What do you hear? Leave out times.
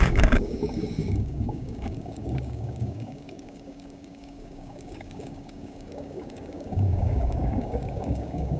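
Scuba regulator breathing heard underwater through a camera housing.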